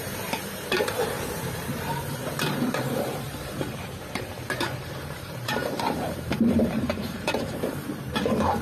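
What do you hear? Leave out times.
Beef sizzling in hot oil in a metal cooking pot, a steady hiss.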